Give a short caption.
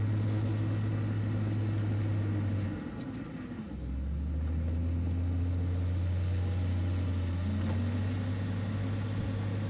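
Diesel engine of heavy earthmoving machinery running steadily under load.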